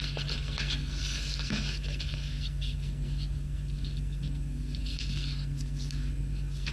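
A square sheet of origami paper rustling and sliding on a cutting mat as it is folded and creased by hand, with a few sharp clicks, over a steady low hum.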